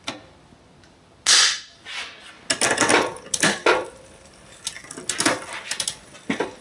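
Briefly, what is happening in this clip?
Bicycle drivetrain turned by hand in a repair stand.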